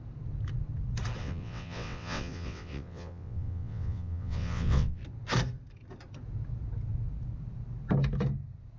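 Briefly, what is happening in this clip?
Cordless power driver on bolts in a car's engine bay, run in short trigger bursts.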